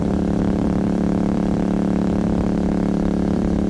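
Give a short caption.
Royal Enfield Interceptor 650's parallel-twin engine running at a steady cruising speed, its note holding an even pitch.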